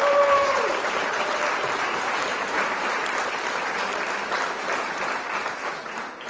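A crowd applauding, with a few cheers in the first second, fading away near the end.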